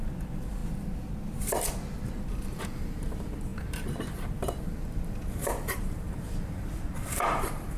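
Kitchen knife cutting through a daikon radish and knocking on a wooden cutting board: about five separate chops a second or so apart, the loudest about one and a half seconds in and near the end.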